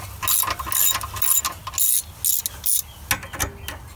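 Ratchet wrench clicking in quick repeated strokes, about three a second, as a bolt is turned loose; the clicking thins to a few single clicks near the end.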